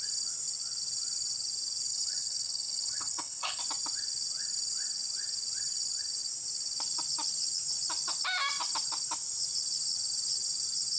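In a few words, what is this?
junglefowl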